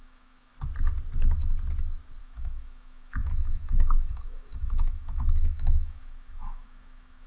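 Typing on a computer keyboard: three short runs of quick keystrokes with pauses between them.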